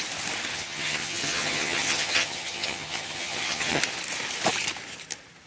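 Maize leaves rustling and crackling as they are pushed aside and brush past, dying down after about five seconds.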